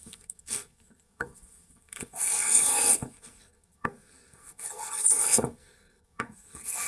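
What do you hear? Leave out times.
Infill hand plane taking shavings off a hardwood board.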